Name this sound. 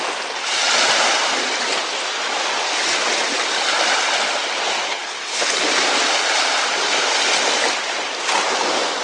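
lake waves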